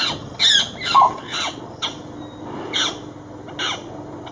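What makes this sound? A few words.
cuckoo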